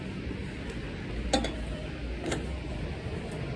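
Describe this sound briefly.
Phone microphone rubbing against jacket fabric, a scratchy rustle over steady street noise.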